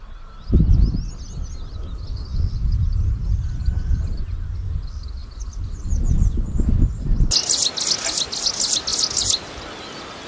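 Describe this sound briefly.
Wind buffeting the microphone in irregular low gusts.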